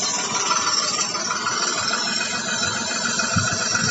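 Tractor engine sound played through the small loudspeakers of a homemade toy tractor, running steadily.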